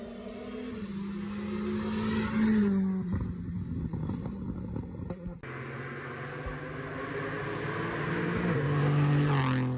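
Rally cars at full throttle approaching and passing close by, two separate passes. The engine note holds and then steps down at each gear change. The second car sweeps past about nine and a half seconds in with a sharp drop in pitch.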